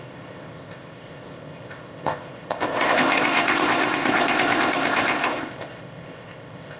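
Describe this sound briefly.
Electric sewing machine stitching in two runs of rapid, even needle strokes.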